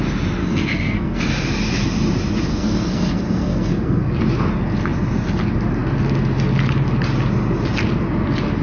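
Steady low rumble of a ship's machinery, with scattered light footsteps on the steel deck.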